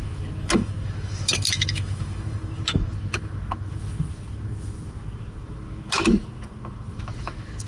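Metal drum brake springs and shoe hardware clinking as an upper spring is worked off the brake shoes by hand and with pliers. There are a few scattered clicks, a quick cluster about one and a half seconds in, and the loudest clank about six and a half seconds in.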